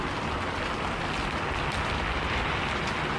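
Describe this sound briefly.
Steady rain beating on a roof: a continuous hiss dotted with many sharp individual drop impacts.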